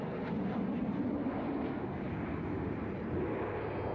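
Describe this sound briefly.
JASDF F-15 Eagle's twin turbofan jet engines running loud and steady as the fighter banks through a display manoeuvre.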